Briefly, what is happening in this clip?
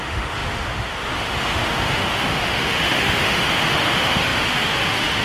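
Waves washing onto the beach: two long swells of rushing surf.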